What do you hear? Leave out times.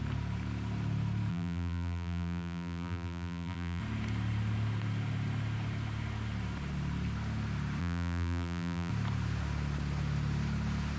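A distant Eurocopter EC155 rescue helicopter on its approach: a steady low rotor and engine rumble that wavers in level.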